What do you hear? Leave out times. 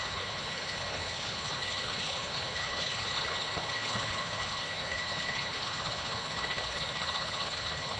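MV-22 Osprey tiltrotor running on the ground. Its twin turboshaft engines give a loud, steady whine over a continuous rushing noise.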